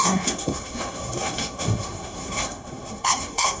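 Dog playing tug-of-war on a rope toy, with short sharp sounds about a fifth of a second in and twice in quick succession near the end.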